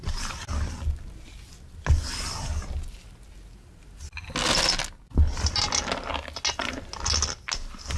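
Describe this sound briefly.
Silicone spatula folding thick chocolate muffin batter in a stainless steel bowl, with wet scrapes and knocks against the metal.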